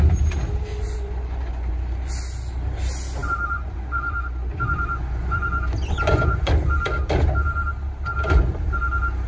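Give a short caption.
Mack LE garbage truck's diesel engine running.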